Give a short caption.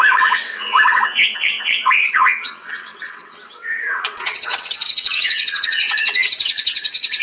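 A songbird singing.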